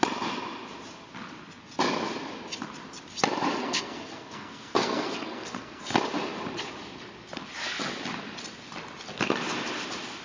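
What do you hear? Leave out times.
Tennis balls struck back and forth with racquets in a groundstroke rally, the near player's an Angell TC95 strung with polyester string at 50 lb.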